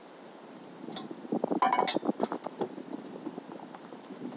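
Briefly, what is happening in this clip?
Blue plastic rain barrels being dragged and set up on a wooden stand.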